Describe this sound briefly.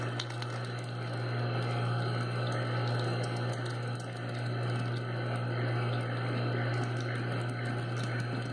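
Small domestic electric meat grinder running steadily with a low hum while it grinds pork through a coarse plate.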